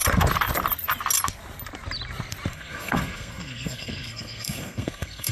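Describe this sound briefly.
Metal rattling and clanking from a wooden farm gate's latch and fittings as it is worked open from horseback, in irregular clusters, with a couple of sharp single clacks later on.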